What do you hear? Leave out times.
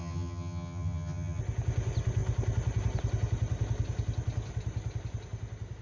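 Motor vehicle engine running with a fast, even pulse.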